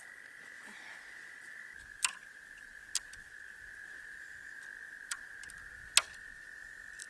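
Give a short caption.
A steady frog chorus trilling.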